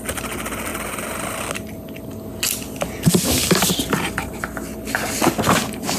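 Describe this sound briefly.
Small laser-cut plywood and plastic kit parts being handled and fitted together.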